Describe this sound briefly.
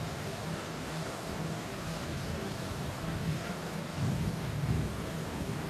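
Steady rain with low rolling thunder.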